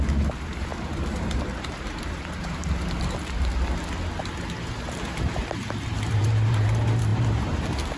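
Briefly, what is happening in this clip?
Rain falling steadily, with scattered ticks of drops striking nearby surfaces over a low rumble.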